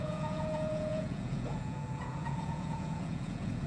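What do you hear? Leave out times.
Ford 6.2-litre gas V8 of a Super Duty tow truck running with its tailpipe removed, a steady low rumble that grows louder for stretches.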